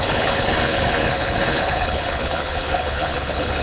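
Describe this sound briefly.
Small two-stroke motorized-bicycle engine running under way, its pitch climbing and easing as the bike speeds up and cruises.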